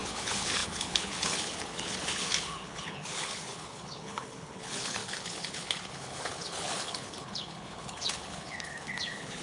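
Outdoor woodland ambience: rustling of leaves and branches with scattered small clicks and snaps, and two short high chirps near the end.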